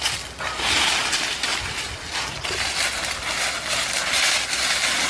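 Dry leaves and leafy branches rustling and crackling unevenly as they are pulled and broken off by hand in dry forest undergrowth.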